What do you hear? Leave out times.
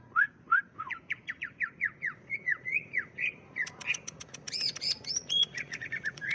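Male cucak ijo (greater green leafbird) singing hard: a string of varied phrases made of fast rattling trills, chattering runs and short whistles that slide down in pitch, with brief pauses between phrases.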